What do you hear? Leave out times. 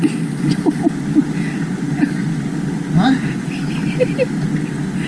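Steady rush of flowing river water.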